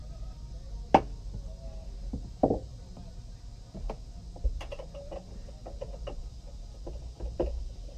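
Scattered knocks and clicks of hand tools and parts being handled in a Yamaha SVHO personal watercraft's engine bay as work begins on taking off the supercharger. The sharpest knock comes about half a second in, with a few more spread through the rest.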